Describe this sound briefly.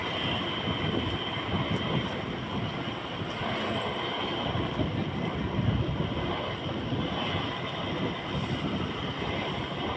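Steady road and engine noise from a vehicle travelling along a town street.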